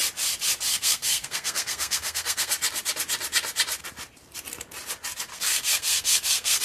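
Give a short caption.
Sandpaper rubbed by hand along a hickory atlatl.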